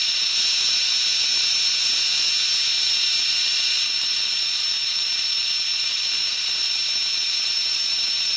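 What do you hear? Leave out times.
Milling machine spindle running with an end mill in the cut, a steady high-pitched whine that starts abruptly and holds an even level.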